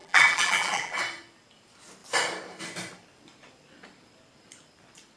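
Someone eating momo dumplings: two short noisy mouth sounds of about a second each, then a few faint clicks of chopsticks against a china plate.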